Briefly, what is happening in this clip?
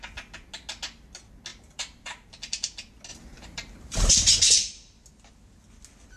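A flock of budgerigars chirping and chattering in quick runs of short, high notes, with a few brief bursts of wing flapping.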